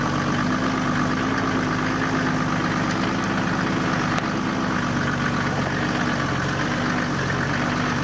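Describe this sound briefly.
Mercedes G300's engine running at low speed, heard from inside the cabin.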